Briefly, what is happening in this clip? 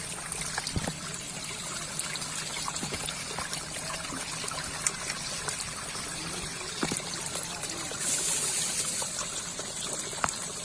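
Water trickling and splashing around a mass of small fish caught against a split-bamboo screen trap, with scattered small clicks and wet slaps throughout.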